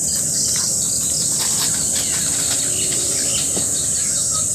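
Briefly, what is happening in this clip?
Steady high-pitched insect buzz with scattered bird chirps.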